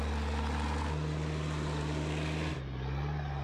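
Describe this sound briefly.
Off-road vehicle's engine running.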